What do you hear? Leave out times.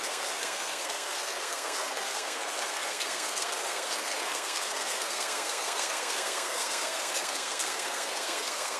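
Steady rain falling: an even, unbroken hiss of many fine drops, mostly high in pitch with little low rumble.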